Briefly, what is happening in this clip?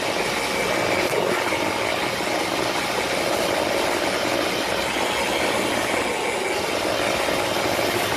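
Roomba robot vacuum running, heard from on top of the robot: a steady motor and brush hum with a rattle, and a couple of sharp knocks as it bumps into things.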